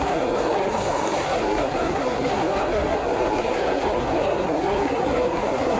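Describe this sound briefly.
Inside a São Paulo Metro Frota E (Mafersa/Alstom Milênio) subway car running through a tunnel.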